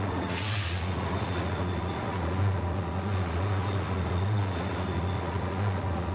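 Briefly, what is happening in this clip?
Diesel locomotive engines running with a steady low drone as the locomotives pass.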